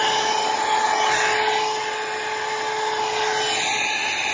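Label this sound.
hair dryer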